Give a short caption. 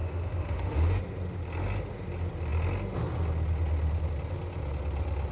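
Belarus 510 tractors' diesel engines running steadily side by side.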